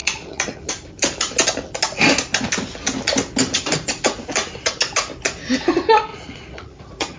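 Children chewing Cry Baby extra sour bubblegum: a run of irregular crunching clicks as the gumballs are bitten and chewed, with a few brief murmurs.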